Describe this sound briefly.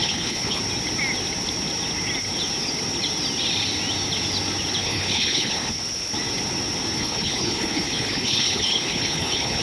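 Daytime bush ambience: a steady high-pitched insect drone throughout, with many short bird chirps and calls scattered across it.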